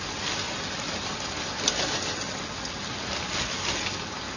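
Cut vegetables (cauliflower, carrot and onion) sizzling steadily as they fry in a pan, with one short sharp click about two seconds in.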